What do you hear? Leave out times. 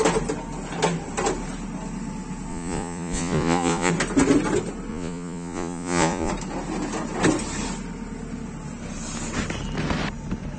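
JCB 3CX backhoe loader's diesel engine running steadily while the steel bucket digs into soil and stony rubble, with irregular clanks and scrapes of the bucket against rock in several bursts.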